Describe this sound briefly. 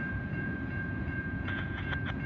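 A freight train of covered hopper cars rolling past at close range, its wheels on the rails making a steady low rumble.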